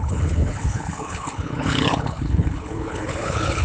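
Wind buffeting the microphone of a phone on a moving bicycle, an uneven low rumble over the noise of street traffic.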